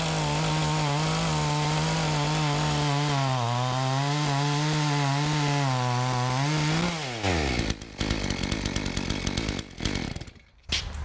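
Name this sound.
chainsaw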